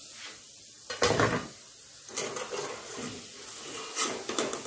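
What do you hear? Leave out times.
Wire mesh skimmer clinking and scraping against an aluminium kadai as fried bread slices are scooped out of hot oil, over a steady sizzle of frying. Several sharp clinks come through.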